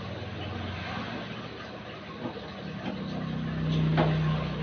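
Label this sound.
vehicle engine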